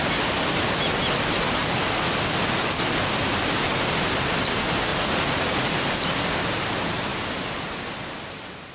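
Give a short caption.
Steady rushing of a waterfall.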